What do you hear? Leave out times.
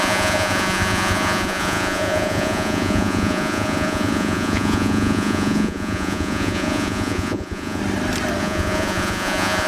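A yellow micro excavator's small engine running steadily while it digs soil, with a tone that comes and goes in short spells over the engine hum as the boom and bucket are worked.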